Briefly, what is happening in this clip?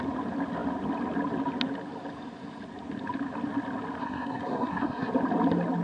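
Underwater sound heard through a waterproof camera housing: a steady muffled rumble with a faint hum in it, and bubbling from the snuba divers' regulators as they exhale.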